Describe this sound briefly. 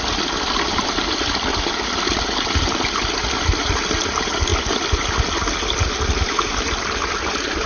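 Steady woodland ambience: an even rushing noise, with an unsteady low rumble underneath.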